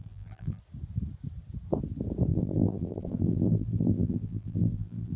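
Wind buffeting the microphone: a low, uneven rumble that grows louder about one and a half seconds in.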